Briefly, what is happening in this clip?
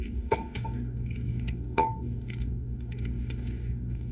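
Sliced garlic dropping into a stainless stock pot of sautéing onions and carrots: a soft patter of slices landing, with several ringing metal clinks as a utensil knocks against the pot.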